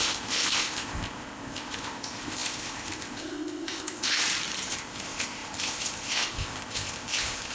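A thin plastic bag crinkling and rustling as it is handled and cut open with scissors, in short irregular bursts, the loudest about four seconds in.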